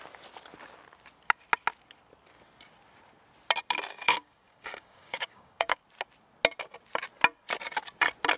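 A flat tool blade knocking and scraping against stone as wet clay is pressed into the gaps between rocks. Three sharp taps about a second in, then a quicker run of knocks and scrapes through the second half.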